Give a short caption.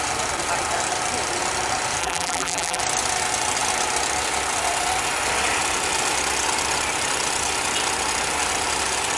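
A fire truck's engine running steadily to drive the pump that feeds a disinfectant spray hose, with a constant hiss over it.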